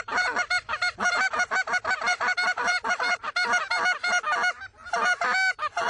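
Rapid, overlapping Canada goose honks and clucks, several a second, in a loud unbroken run with a short lull about five seconds in.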